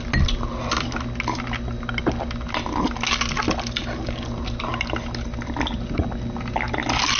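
Eating sounds from a plate of nachos: scattered light clicks and taps, one stronger about half a second in, growing into denser crackling near the end.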